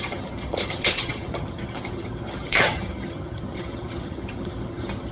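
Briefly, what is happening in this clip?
Plastic mailer bag being handled and slit open with a knife: a handful of short, sharp crinkles and crackles.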